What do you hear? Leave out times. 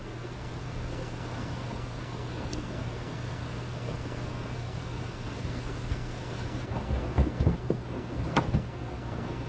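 Boat motor humming steadily under wind and water noise.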